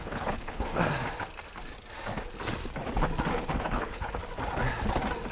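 Mountain bike descending a steep dirt trail: the tyres crunch and skid over dirt and loose stones, the bike rattles over bumps, and the rear hub's freewheel clicks as it coasts. Dense, irregular clicking and knocking, with a few louder jolts.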